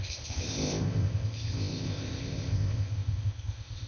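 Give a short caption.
A few clicks.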